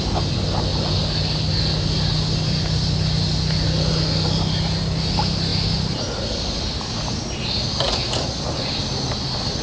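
Steady high-pitched drone of insects in mangrove forest. Under it, a low steady hum cuts off abruptly about five and a half seconds in, and a few faint clicks come near the end.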